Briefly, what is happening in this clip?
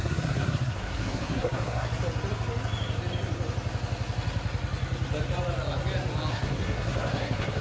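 Motorcycle engine running steadily at low speed, a low hum, with voices heard now and then over it.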